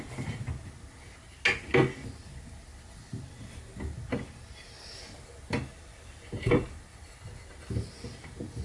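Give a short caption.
Scattered sharp knocks and clacks of aluminium bar clamps and cherry chair parts being handled and set on a wooden workbench during a glue-up.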